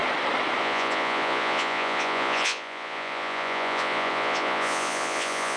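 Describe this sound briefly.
WAG-7 electric locomotives standing with their machinery running: a loud, steady whirring roar.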